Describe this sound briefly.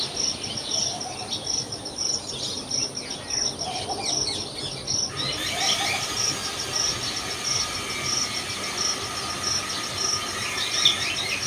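An insect, cricket-like, keeps up a steady high pulsing trill.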